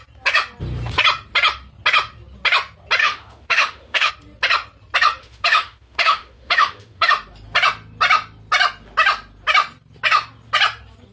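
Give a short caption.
Green junglefowl lure call.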